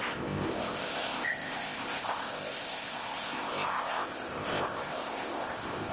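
Pre-cut wire mesh welding machine running: a steady hiss of machinery and air, broken by several sharp clicks and knocks, with a low hum from about three and a half seconds in for around two seconds.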